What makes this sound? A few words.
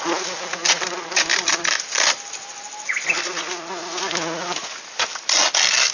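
flying insect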